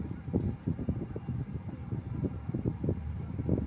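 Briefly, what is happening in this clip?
Low, uneven rumble inside a car's cabin as it creeps in stop-and-go traffic: the car's engine and running noise, heard from the dashboard.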